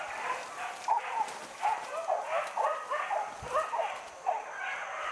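Leashed hunting dogs yelping and whining, a rapid string of short high-pitched yips.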